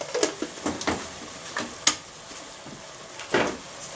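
A few sharp clicks and knocks of kitchen containers being handled, the strongest about three and a half seconds in, over a faint sizzle of ground meat in the pot.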